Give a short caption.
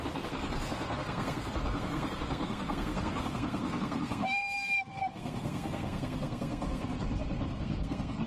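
Narrow-gauge steam train passing close by, the locomotive working and the coaches rolling past in a steady rumble.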